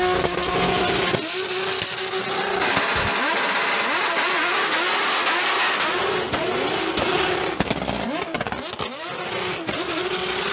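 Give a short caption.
BMW E46 drift car's engine revving hard, its pitch repeatedly rising and falling, while the rear tyres squeal and spin through drifts and a burnout.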